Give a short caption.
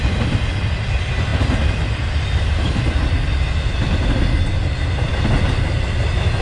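Intermodal freight train cars loaded with trailers and containers rolling past: a steady low rumble of wheels on rail with a regular beat of wheel clicks.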